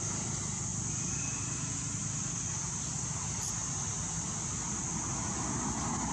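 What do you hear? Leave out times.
Outdoor ambience: a steady high-pitched drone over a low engine rumble of motor traffic.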